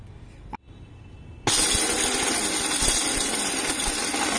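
Usha mixer grinder motor running with almonds in its small steel jar, coarsely crushing them. It starts about a third of the way in, runs for about three seconds and stops shortly before the end.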